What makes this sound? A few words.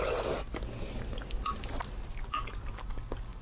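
blowing and spoon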